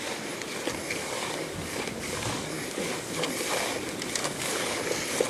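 Fingers stirring and working crumbly bait mix in a plastic bowl, just wetted with water: a steady soft gritty rustle with small scrapes.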